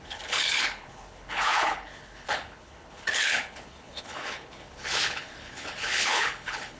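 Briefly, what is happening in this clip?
Steel mason's trowel scraping and spreading cement mortar on brickwork, in irregular short strokes with the odd sharper scrape or clink of the metal blade.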